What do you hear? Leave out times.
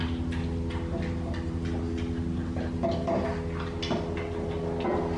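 A pug eating from a stainless-steel bowl.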